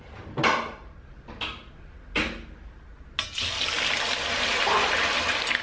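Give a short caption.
Potato wedges deep-frying in a pan of hot oil.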